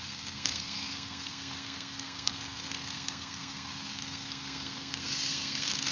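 Dry fallen leaves and twigs rustling and crackling as a hand gropes through the leaf litter for sweet chestnuts, with a few sharp clicks. A louder burst of rustling comes near the end.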